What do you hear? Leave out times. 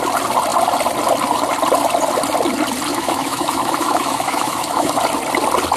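Shallow stream water flowing and trickling steadily.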